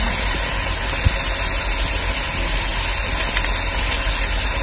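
Chicken skin and gourd curry sizzling as it simmers in a metal kadai, a steady hiss with a couple of small pops.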